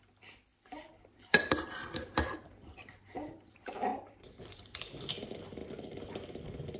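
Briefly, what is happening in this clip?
Metal cutlery clinking and scraping against a ceramic bowl and plate while eating.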